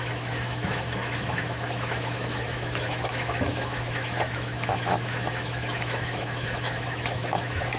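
Steady background sound of running water with a low hum underneath, and a few faint clicks as the small opened plastic controller box is handled.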